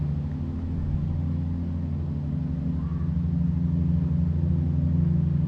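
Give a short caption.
A steady low motor hum, like an engine running at idle, with a few soft knocks near the microphone.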